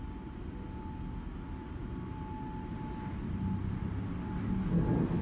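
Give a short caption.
Chichibu Railway Deki 507 electric locomotive pulling out with a train of 12-series passenger coaches.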